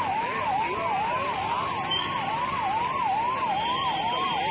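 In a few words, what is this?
siren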